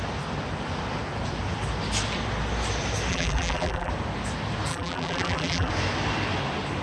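Steady low rumble of city traffic, with a few faint ticks over it.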